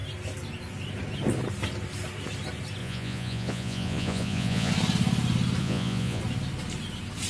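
An engine running nearby, steady and growing louder around the middle, with birds chirping and a few light knocks.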